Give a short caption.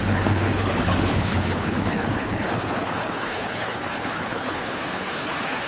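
Steam-hauled train running past.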